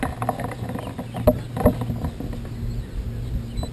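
Boat sitting on the water with a steady low hum, broken by two sharp knocks about a second and a half and two seconds in.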